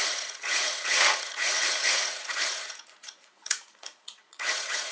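Domestic sewing machine stitching in short runs while topstitching along a collar's edge, with a single sharp click a little past the middle.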